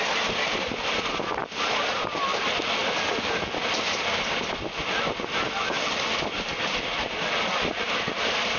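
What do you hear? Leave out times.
Passenger train running, heard from inside the carriage at an open window: a steady rumble and rush of air, with scattered knocks from the wheels over the rail joints.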